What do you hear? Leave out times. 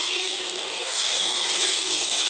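Batter-coated murrel fish pakoda pieces deep-frying in hot oil in a kadai, a loud, even sizzle.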